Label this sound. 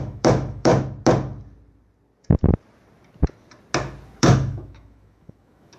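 metal tapping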